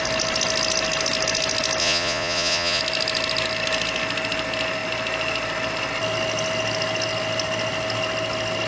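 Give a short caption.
Kearney & Trecker 2HL milling machine running with an end mill cutting metal.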